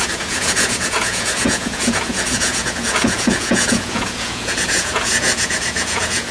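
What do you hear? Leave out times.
Bostitch #2/HB wooden pencil's graphite scratching across grid paper as cursive words are written: faint, on-and-off strokes with small ticks where the point lifts and touches down.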